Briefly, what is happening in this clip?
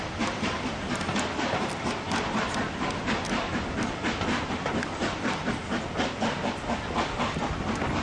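Railway carriage running along the line, heard from an open window: a steady rumble of the wheels on the track.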